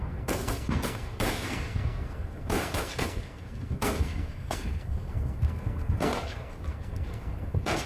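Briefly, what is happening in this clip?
Scattered single rifle shots at irregular intervals, about a dozen sharp cracks, each echoing briefly, over a steady low battle rumble.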